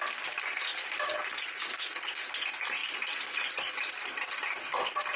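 Lamb liver frying in hot oil in a cast-iron skillet: a steady sizzle with crackling pops. A metal spatula scrapes and knocks in the pan as the pieces are turned, with a louder knock a little past four and a half seconds in.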